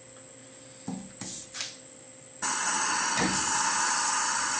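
A vacuum pump for a mill's vacuum fixture table switches on suddenly a little over halfway in and runs with a steady, loud rush as it pulls the aluminium plate down onto the gasket. Before it, a few brief noises as the plate is settled by hand.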